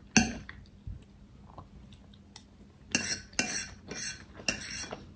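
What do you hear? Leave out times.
Metal fork clinking and scraping against a ceramic plate, in a string of short sharp clicks, with close-up chewing in between.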